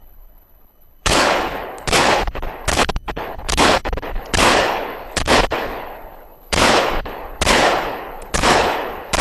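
Llama Max-1 .38 Super semi-automatic pistol firing about ten shots at a steady pace, roughly one every 0.8 seconds, with a short pause after the sixth. The pistol cycles through the string without jamming on full metal jacket ammunition.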